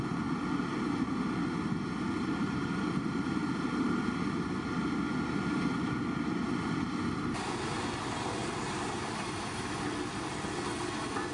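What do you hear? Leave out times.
Diesel engines of single-drum road rollers running steadily as they work over a loose gravel road bed.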